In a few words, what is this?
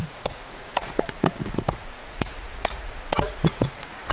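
hatchet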